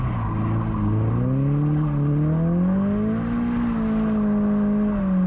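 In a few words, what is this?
car drifting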